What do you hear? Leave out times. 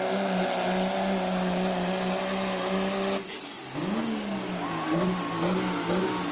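Diesel engine of a Dodge Ram pulling pickup held at full throttle under load as it drags a pulling sled, a steady high engine note.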